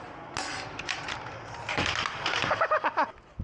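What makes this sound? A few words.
shouting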